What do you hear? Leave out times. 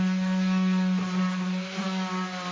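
Electric orbital sander running with a steady hum, its sanding pad rubbing over weathered teak.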